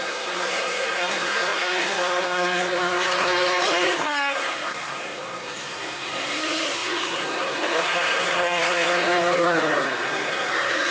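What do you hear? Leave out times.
Radio-controlled model boat's motor running with a steady buzz.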